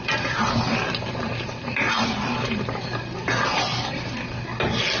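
A utensil stirring and scraping through shrimp, squash and string beans in coconut milk in a nonstick wok, with three sharp clicks of the utensil against the pan. A faint steady hum lies underneath.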